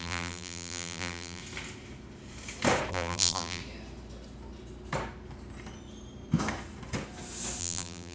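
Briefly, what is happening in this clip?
Hand assembly of a bicycle: scattered light clicks and small metallic clatters of parts and tools being handled.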